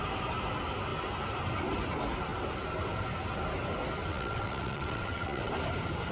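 Odakyu 60000 series MSE Romancecar electric train pulling out of the platform: a steady rumble of wheels and running gear, with a faint high tone held over it.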